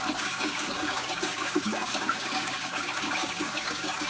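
Steady rush of running water, with small irregular wet clicks over it.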